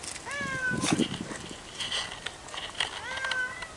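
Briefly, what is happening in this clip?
Puppies whining and yelping: many short, high-pitched cries in quick runs, with a couple of low muffled bumps.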